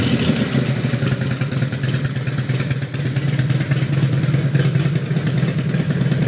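The fuel-injected Twin Cam 88 V-twin of a 2003 Harley-Davidson Road King Classic, idling steadily with an even low pulse. By the seller's account the motor sounds great and runs great.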